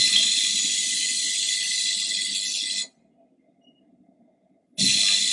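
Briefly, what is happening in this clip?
Ultrasonic probe sonicator (750 W) pulsing in water.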